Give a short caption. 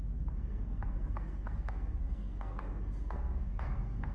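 About a dozen irregular sharp taps, each with a brief ring, from writing on a classroom board, over a steady low room hum.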